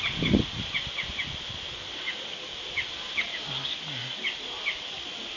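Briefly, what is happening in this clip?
Small birds chirping in short, quick, irregular calls over a faint steady high hiss.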